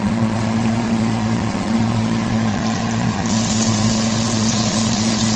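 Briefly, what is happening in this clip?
A steady machine hum runs throughout.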